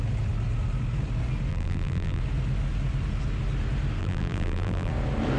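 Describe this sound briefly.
Car engine running steadily at a standstill.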